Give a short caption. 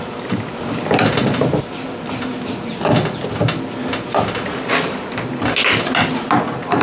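Irregular clicks, ticks and short scrapes of a screwdriver fastening the plastic pull-start cover back onto a Husqvarna 55 chainsaw, coming in scattered clusters.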